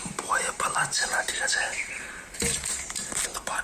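Spotted dove tapping its beak against window glass: a scatter of sharp taps, two of them louder a little past the middle, under soft whispering.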